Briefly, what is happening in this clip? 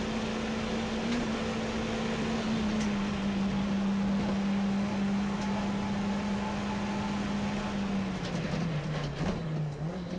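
Renault Twingo RS 204's swapped 2.0-litre F4R four-cylinder with a decat exhaust, heard from inside the cabin, running flat out in sixth gear at a steady high pitch under the wind and tyre noise.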